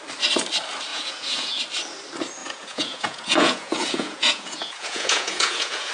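Hands packing and pressing damp, crumbly Zoo Med Excavator clay substrate around a wooden branch in a glass tank: scattered crunching, rustling and patting, with one louder knock about three and a half seconds in.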